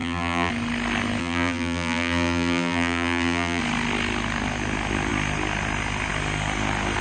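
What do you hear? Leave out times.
Electric 700-size RC helicopter (Compass 7HV) with its main rotor and motor running steadily as it flies and hovers down to land.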